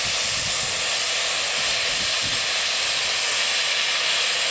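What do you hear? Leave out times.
Steam hissing loudly and steadily from an Andrew Barclay 0-4-0 saddle tank steam locomotive standing in steam.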